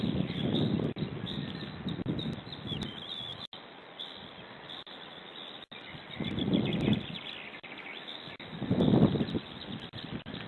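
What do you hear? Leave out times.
Small songbirds singing in the surrounding forest.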